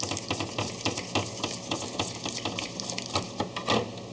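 Hand screwdriver turning a small screw into the scanner carriage of a Sharp AL copier: a run of small, irregular clicks and ticks, with a sharper click at the start and another near the end.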